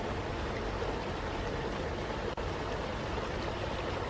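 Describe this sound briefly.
Running water flowing steadily, like a stream.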